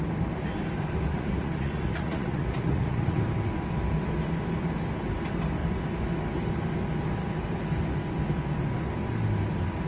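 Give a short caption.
Toronto TTC streetcar heard from inside the car as it runs along the track: a steady low rumble of wheels and running gear, with a faint steady whine and scattered light clicks and knocks.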